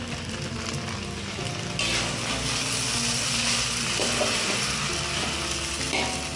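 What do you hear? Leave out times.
Food sizzling as it fries in a pan.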